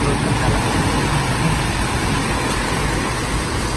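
Steady rushing of a flowing river: an even noise with no distinct splashes or other events.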